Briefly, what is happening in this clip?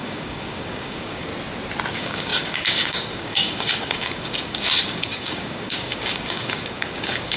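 A sheet of kami origami paper being folded and shaped by hand: irregular crinkles and short, sharp crackles as the paper is bent and creases are pressed.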